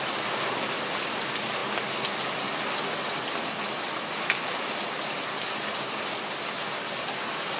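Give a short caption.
Steady rain falling: a dense, even hiss with the odd louder single drop standing out.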